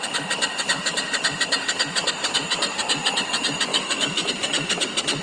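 Home-built live-steam mill engine (box-bed type, 3-inch bore by 4-inch stroke, flyball governor) running smoothly on boiler steam, its exhaust chuffing in a rapid, even beat over a steady steam hiss.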